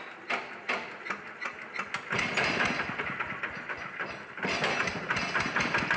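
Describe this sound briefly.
Small single-cylinder diesel engine of a hand tractor being hand-cranked.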